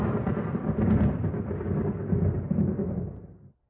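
A long, loud rumble of thunder that dies away shortly before the end.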